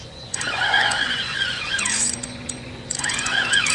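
Spinning reel on a feeder rod being wound in short bursts while a hooked fish is played, its gears whirring with rapid ticking, over birdsong.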